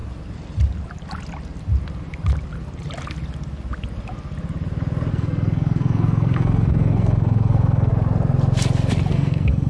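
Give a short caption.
Water sloshing and splashing around a wader's legs as he sweeps a mesh hand net through shallow muddy water, with scattered soft thuds.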